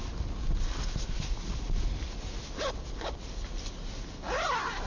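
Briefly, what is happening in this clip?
Jacket zipper being pulled in a few short strokes.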